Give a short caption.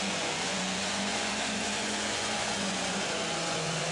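Super stock pulling tractor running at high revs under heavy load.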